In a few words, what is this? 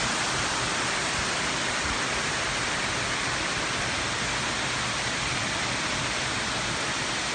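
waterfall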